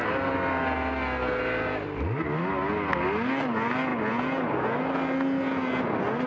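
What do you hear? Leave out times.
Snowmobile engine revving up and down over and over as the sled works through deep powder.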